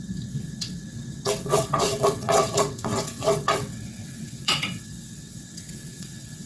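Wooden spatula stirring mustard seeds and urad dal in hot oil in a stainless steel pan, a quick run of scraping strokes with a faint ring from the pan between about one and three and a half seconds in, over a low sizzle of the heating oil. A single sharp knock about four and a half seconds in.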